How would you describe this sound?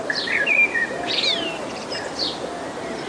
Bluetit sparrows blackbird audio
Audio from video clips recorded this morning, Thurs 29 April 2021, in South Yorkshire. Blue tit right at the start of the recording. Some breeze has got picked up by the microphone on the camera. The bluetits are nesting in our garden and I've been filming them coming and going. They often perch and sing before going into the nestbox. Sometimes it's other bluetits visiting the garden rather than just the two who are nesting.
blackbird, bluetit, field-recording, garden, sparrows